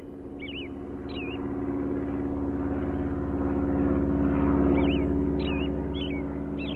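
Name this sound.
bird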